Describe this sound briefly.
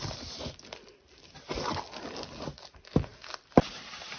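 Irregular knocks and scrapes of a wooden spoon stirring wet dough in an enamel bowl, with stretches of a plastic flour bag crinkling and rustling.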